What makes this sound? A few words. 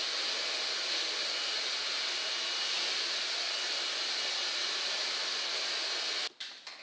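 hair dryer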